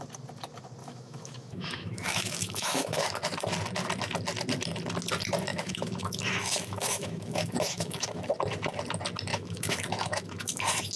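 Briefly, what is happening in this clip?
Close-miked eating: biting and chewing crispy fried chicken, with many sharp crunches and crackles.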